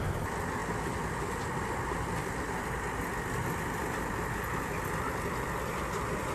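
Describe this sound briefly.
Combine harvester's engine running steadily as it harvests.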